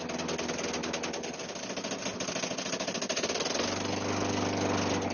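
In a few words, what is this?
lawn mower engine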